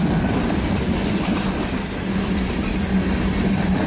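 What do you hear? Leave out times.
Freight cars of a long mixed freight train rolling past close by, a continuous rumble and clatter of steel wheels on rail.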